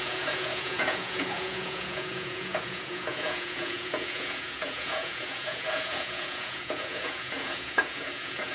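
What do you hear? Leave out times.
Sliced onions with chillies and ginger-garlic paste sizzling steadily in hot oil in a frying pan, stirred with a wooden spatula that scrapes and clicks against the pan every so often.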